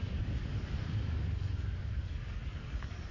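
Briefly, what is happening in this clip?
Wind buffeting the bare microphone of a helmet-mounted GoPro on a moving Honda Click 150i scooter: a steady low rumble, with the scooter's running mixed into it.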